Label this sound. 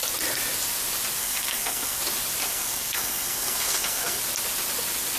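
paintbrush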